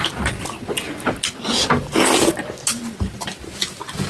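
Close-up eating sounds: chewing and lip-smacking, a run of irregular wet clicks, as rice is eaten by hand.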